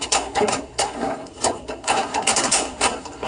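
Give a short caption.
Flathead screwdriver turning a PITT cooktop's set screw up against the heat conductor: a run of irregular small metal clicks and scrapes as the screw is tightened.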